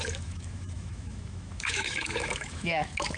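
Vinegar poured in a thin stream from a plastic jug into a bucket of liquid, trickling and splashing. The trickle is heard mainly from about halfway in, when it starts suddenly and stays steady.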